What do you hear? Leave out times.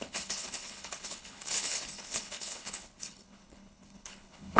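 Light rustling and handling as a paper sachet of baking powder is emptied into a mixing bowl.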